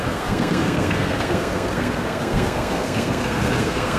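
City street ambience: a steady low rumble with some light, irregular clattering.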